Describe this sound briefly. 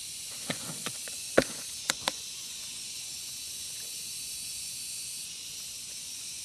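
A feather tapping and brushing against a clear plastic box while ants are shaken into it: scattered faint clicks.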